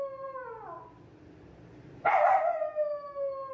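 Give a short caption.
Pomeranian dog howling, head raised.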